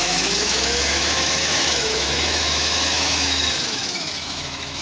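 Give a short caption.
A 2018 Iveco ACCO garbage truck's diesel engine runs steadily while its Superior Pak S5 side-loader arm cycles.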